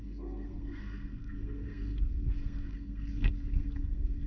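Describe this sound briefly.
Muffled pool water heard through a camera held underwater: a deep steady rumble and slosh from a dog paddling nearby, over a steady hum, with a few brief swishes.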